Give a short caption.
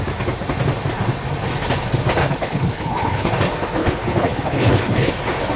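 Passenger train running on the rails, its wheels clacking over the rail joints with a heavy rumble.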